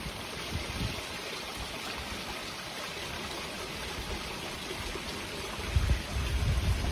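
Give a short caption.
Small forest stream trickling and splashing over mossy rocks in a steady rush.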